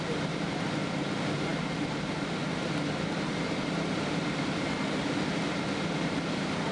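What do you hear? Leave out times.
Steady cabin noise inside a Boeing 777-200ER taxiing on the ground: the even rush of the idling jet engines and cabin air-conditioning, with a few constant hums and a faint whine held throughout.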